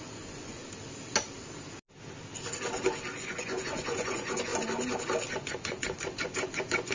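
A fork whisking egg and sugar in a bowl: fast, even strokes scraping and tapping against the bowl, about seven a second, starting about two and a half seconds in after a brief drop-out.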